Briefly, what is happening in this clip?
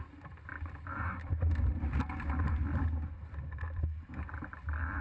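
Water rushing and splashing against the hull of an RS300 sailing dinghy under way, surging and easing repeatedly as the bow cuts through the chop, over heavy wind buffeting on the microphone.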